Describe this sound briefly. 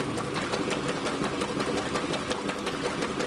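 1963 Frigidaire Custom Imperial top-loading washer agitating. Its motor and Multi-Matic belt-drive transmission run with a steady hum, while the Deep Action agitator churns and sloshes the sudsy wash water and a stream of fill water pours into the tub.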